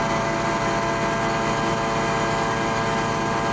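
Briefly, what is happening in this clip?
Lorry-mounted Atlas crane working: the truck's diesel engine running steadily to drive the crane's hydraulics, with a steady hum of several tones, as the grab lifts a pallet of bricks.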